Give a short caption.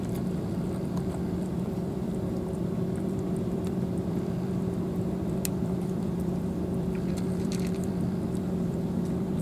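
Cats chewing and crunching dry cat food, a scatter of sharp irregular crunches, over a steady low hum.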